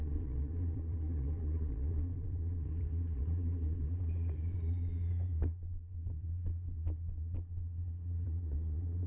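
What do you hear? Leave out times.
Steady low rumble of wind buffeting an action camera's microphone while riding a bicycle, mixed with tyre noise on asphalt.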